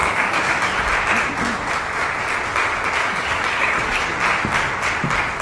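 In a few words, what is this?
applause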